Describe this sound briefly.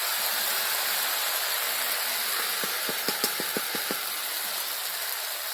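Hot liquid poured into a pot, hissing and fizzing as the contents bubble and throw off steam; the hiss slowly fades.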